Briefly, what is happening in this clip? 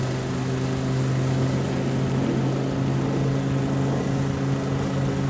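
Walk-behind gasoline lawn mower running steadily while mowing grass.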